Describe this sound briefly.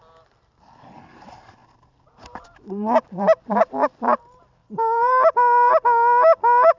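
Canada goose honking and clucking.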